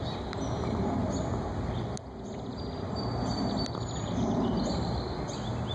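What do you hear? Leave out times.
Outdoor ambience of small songbirds chirping and singing, over a low, uneven rumble of background noise.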